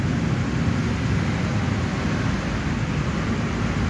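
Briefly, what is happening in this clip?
Steady low rumble.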